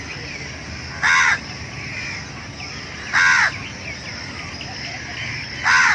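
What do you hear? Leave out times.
A crow cawing repeatedly.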